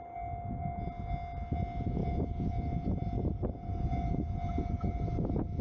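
A train running past with a low rumble that grows louder about half a second in, and a scatter of sharp clicks from its wheels. A steady high tone runs under it.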